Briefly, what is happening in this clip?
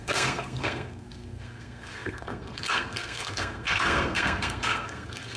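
Water dripping and splashing back into a tub as a bundle of wolf snares is lifted out of it, in irregular spatters.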